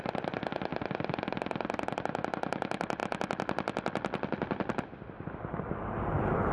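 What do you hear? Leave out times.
Machine-gun fire from a helicopter in long rapid bursts.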